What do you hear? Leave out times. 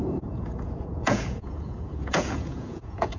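Plastic push-pin trim clips snapping out of a car's radiator support cover as they are pried loose with a clip remover tool.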